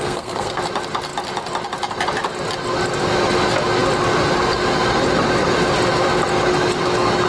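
KitchenAid Commercial stand mixer running steadily, its paddle beating butter-and-flour scone dough as liquid is added, with a clatter of knocks over the first few seconds.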